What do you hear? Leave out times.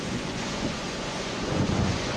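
Strong wind buffeting the microphone on the open deck of a ferry at sea, over the rush of rough water and the ship's churning wake, swelling in several louder gusts.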